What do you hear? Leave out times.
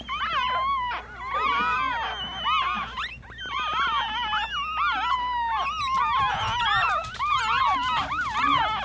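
Newborn Yorkshire terrier puppies, a day old, squeaking and whimpering without pause, several high-pitched wavering cries overlapping.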